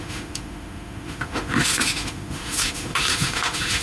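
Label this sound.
scissors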